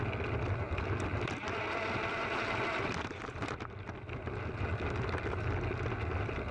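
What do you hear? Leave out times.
Battery-powered TrackMaster toy train motor running steadily, heard close up from a camera riding along the plastic track, with a few sharp clicks along the way.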